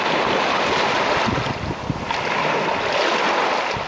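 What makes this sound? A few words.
waves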